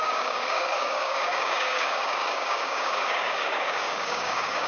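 Large Caterpillar wheel loader working, its engine and machinery running steadily as it tips a bucket load of dark material into a dump truck.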